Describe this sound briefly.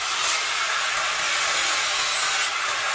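Angle grinder with an abrasive disc running steadily while it sands and shapes a piece of kemuning wood: a continuous high scraping of the disc on the wood.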